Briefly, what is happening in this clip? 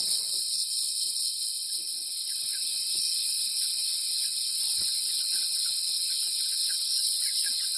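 Steady, high-pitched chorus of insects, continuous throughout, with scattered faint clicks and knocks.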